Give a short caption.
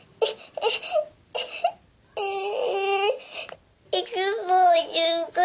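Baby-like crying and babbling in a high voice.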